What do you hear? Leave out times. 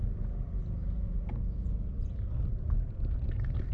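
Motor vehicle engine running steadily over a low rumble.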